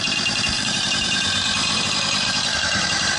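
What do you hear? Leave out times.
Riga D8 single-cylinder two-stroke engine on a homemade motorized bicycle, running steadily.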